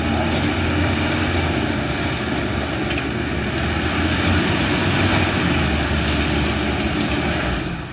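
Toyota Hilux 2.4-litre turbo-diesel engine working under load as the truck climbs a muddy slope: a steady drone with a low hum that falls away sharply about seven and a half seconds in.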